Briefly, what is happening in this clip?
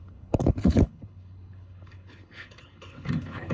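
Handling noise: rustling, clattering and several loud knocks as the phone is jostled and set down.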